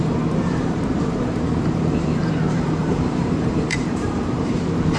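Steady low hum under a murmur of background voices, with one sharp clink about four seconds in, like tableware.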